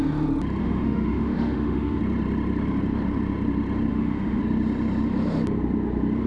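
Motorcycle engine running loud and close at a fairly steady pitch, cutting in abruptly.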